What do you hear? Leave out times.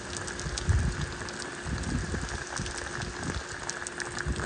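Steady rain falling, with the patter of many separate drops.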